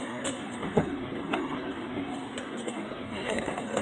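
Driver's door of a 2013 Mitsubishi Lancer SE being opened and someone climbing into the driver's seat: a few light clicks and knocks about half a second apart, then rustling.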